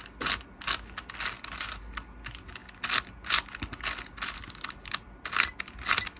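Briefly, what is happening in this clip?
Layers of a 4x4 Rubik's cube being turned, giving runs of irregular sharp clicks and clacks as an edge-parity algorithm is worked through.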